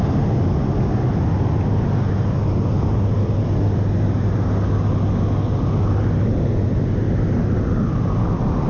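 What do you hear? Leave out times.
Steady drone of a jump plane's engine and propeller, heard from inside the cabin over a rush of air noise.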